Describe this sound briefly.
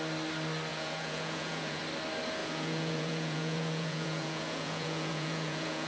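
Petrol cut-off saw (disc cutter) running near full throttle as it cuts concrete, a loud, steady high engine note.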